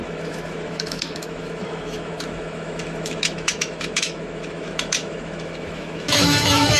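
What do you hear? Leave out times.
Glass tube being cracked and broken away with pliers: sharp clicks and snaps, with small glass fragments dropping.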